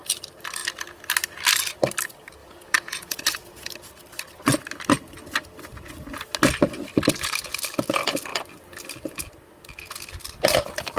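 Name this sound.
toy train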